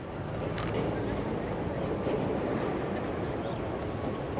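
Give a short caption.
Outdoor city ambience.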